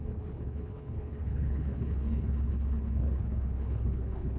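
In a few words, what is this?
crane engine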